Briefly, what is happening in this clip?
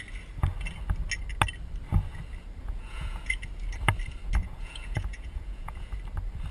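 Irregular knocks, scrapes and rustling of a climber moving over granite rock, picked up close by a body-mounted GoPro, with scattered sharp clicks and low thumps.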